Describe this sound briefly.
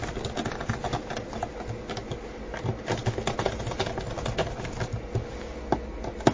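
Irregular small clicks and taps of a precision screwdriver and gloved hands working the screws of a laptop's metal bottom cover, a dry keyboard-like clatter.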